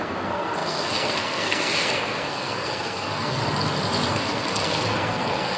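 Spiced golgappa water poured from a pot through a wire-mesh strainer into a glass bowl. The pouring starts about half a second in as a steady splashing trickle.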